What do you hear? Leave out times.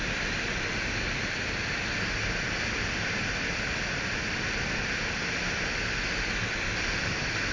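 Steady rushing hiss of running water in a cave, unbroken throughout.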